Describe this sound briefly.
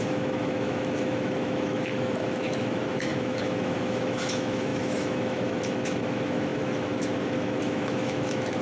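Steady hum of a room appliance with a low even tone, under faint scattered clicks and small squishing sounds of fingers picking at food in a bowl and handling a plastic bag.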